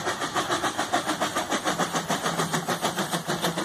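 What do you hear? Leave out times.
Diesel-fired narrow-gauge steam locomotive working past at close range.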